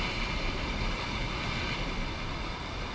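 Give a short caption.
Ocean waves breaking and washing against a rock jetty, with wind on the microphone.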